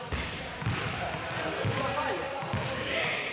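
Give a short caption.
A ball bouncing repeatedly on a sports-hall floor, with indistinct chatter of several voices in the hall.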